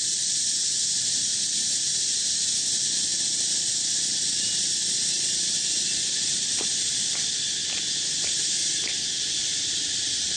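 A steady, high-pitched insect chorus droning in tropical forest, with a few faint light clicks a little past the middle.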